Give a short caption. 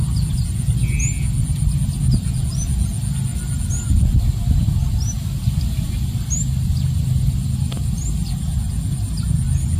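Wind buffeting the microphone in an open field, a gusty low rumble.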